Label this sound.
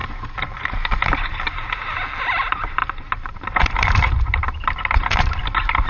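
wind noise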